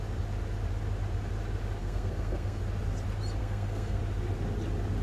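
Room tone: a steady low hum with faint hiss.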